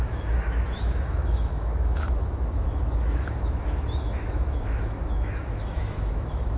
Tartu linna asutus Kalmistu, Kalmistu, Tartu, Estonia - Crows and Ravens in raveyard
Crows are chasing ravens in Tartu Raadi graveyard. ORTF 2xMKH8040